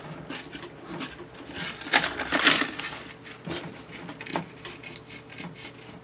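Red Wing work boots with urethane Supersole 2.0 soles handled and tipped on a hard tabletop to test how much they wobble: scattered soft knocks and clicks. A louder rustle, like a cardboard hang tag being moved, comes about one and a half seconds in.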